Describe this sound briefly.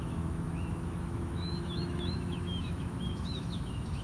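Many small birds chirping and singing in a dawn chorus, over a steady low outdoor rumble and a thin steady high whine.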